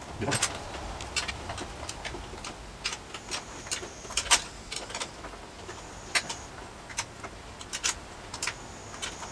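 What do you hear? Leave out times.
Small hand wrench clicking and tapping against a bolt head as it is turned and refitted to tighten a 10 mm bolt on a string trimmer's guard bracket.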